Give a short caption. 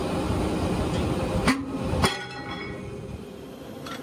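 Steady hum of a metal-forming press's motor, with a few sharp metal clanks and knocks spread through as steel wheel discs are handled on the press bed and under the ram.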